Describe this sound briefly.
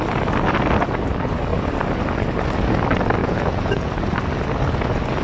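Steady rushing noise of a vehicle driving over desert sand, with wind buffeting the microphone.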